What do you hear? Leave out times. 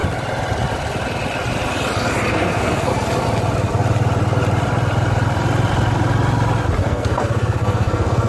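A vehicle's engine running steadily while driving along a dirt road, with road and wind noise.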